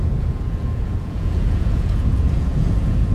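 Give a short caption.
Steady low wind noise.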